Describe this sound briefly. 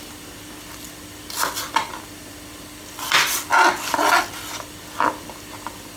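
Kitchen knife cutting apple pieces on a plastic chopping board as the cores are cut out.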